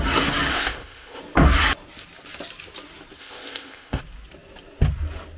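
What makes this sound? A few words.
hand rasp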